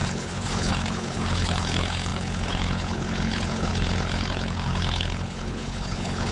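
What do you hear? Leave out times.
A 45 hp utility tractor's engine running steadily close to the microphone, with the tractor moving a round hay bale on its front loader.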